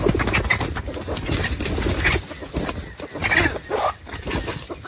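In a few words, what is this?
rooster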